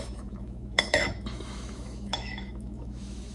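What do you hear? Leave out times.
Metal spoon clinking and scraping against a glass bowl of cereal and milk now and then, with chewing of crunchy chocolate cereal puffs between scoops.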